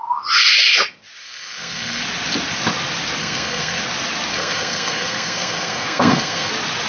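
Steady rain hiss that fades in about a second in and cuts off suddenly near the end, with one sharp thump about six seconds in. Just before the rain starts, a short loud rising whoosh.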